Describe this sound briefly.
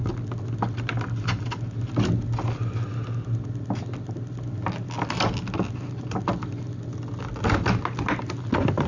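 A Pokémon card collection box and its packaging being handled and opened.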